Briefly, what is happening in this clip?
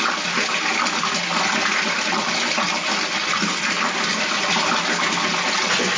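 Water from a wall-mounted bathtub tap running steadily into a filling tub.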